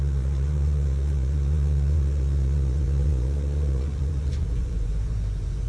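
2020 Ford Shelby GT500's supercharged 5.2-litre V8 idling with a deep, steady rumble. The note shifts slightly about three and a half seconds in.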